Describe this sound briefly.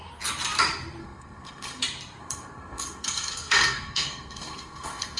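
A wooden dining chair being assembled by hand: irregular clicks, taps and knocks of the wooden parts and metal fittings being handled and fastened.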